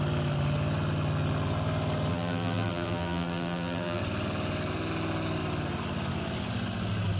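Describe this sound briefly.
Lifted mud-bogging pickup truck's engine running hard under load as the truck ploughs through a deep, water-filled mud pit.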